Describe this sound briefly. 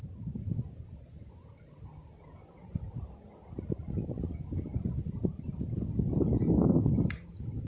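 Wind buffeting a phone's microphone outdoors.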